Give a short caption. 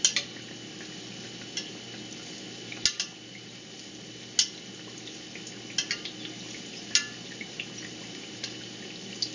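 Panko-crusted shrimp patty shallow-frying in hot oil in a stainless steel skillet while hot oil is spooned over its top.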